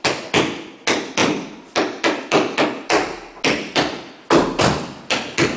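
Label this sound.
dance shoes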